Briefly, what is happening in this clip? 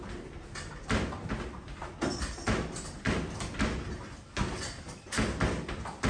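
Basketballs being shot rapid-fire at an arcade basketball machine.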